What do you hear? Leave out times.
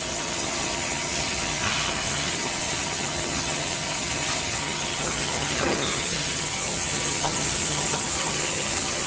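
2011 Samsung 6TL CNC lathe running: a steady machine hum with several held whining tones.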